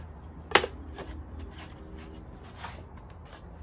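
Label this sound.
cordless drill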